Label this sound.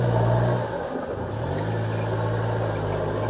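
car engine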